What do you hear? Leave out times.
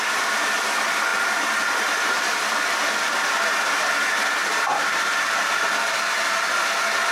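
Steady hiss of steam from the Peppercorn A1 Pacific steam locomotive 60163 Tornado as it backs its tender onto the coaches.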